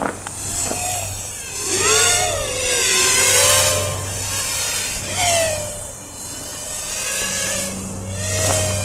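1S toothpick FPV quadcopter's brushless motors buzzing, the high whine sliding up and down in pitch with the throttle and loudest about three and a half seconds in. A steady low hum runs underneath.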